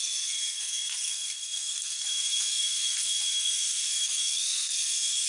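Horizontal milling machine running a hand-ground high-speed-steel fly cutter against a brass escapement blank: a steady high-pitched whine over a hiss, with a few faint ticks.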